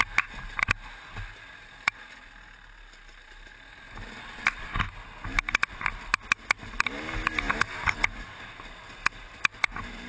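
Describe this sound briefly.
KTM 250 EXC dirt bike engine revving up and down as it is ridden over rough off-road ground, with heavy wind rumble and many sharp knocks on a helmet-mounted camera's microphone.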